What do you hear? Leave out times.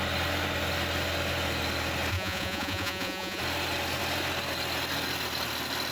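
Sonalika DI-50 RX tractor's diesel engine running steadily under load as it pulls a rotary tiller through dry paddy-field soil.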